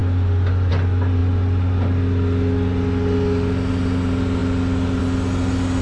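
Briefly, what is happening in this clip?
Old pickup truck's engine running while it is backed up to a trailer.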